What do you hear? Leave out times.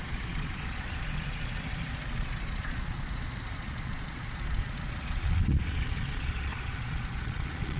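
Ford Mondeo 1.6 petrol four-cylinder engine idling steadily and quietly.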